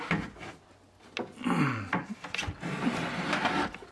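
Handling noise from a camera being moved close against a cotton hoodie: rubbing and rustling with scattered knocks and clicks, and a short falling tone about two seconds in.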